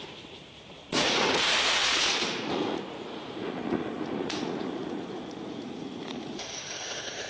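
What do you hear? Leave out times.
Two 60-gram canister firework shells fired one after the other.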